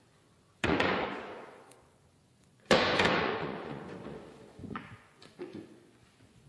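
Two loud, sudden bangs about two seconds apart, each dying away over a second or more, followed by a few smaller knocks near the end.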